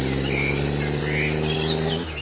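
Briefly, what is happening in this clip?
Car engine running steadily.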